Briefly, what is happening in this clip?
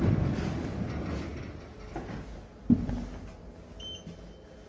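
Schindler 3300 elevator.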